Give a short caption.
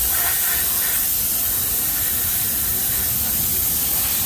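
Gravity-feed airbrush spraying a light fog coat of thinned enamel paint: a steady hiss of air, run at a high pressure of about 40 psi.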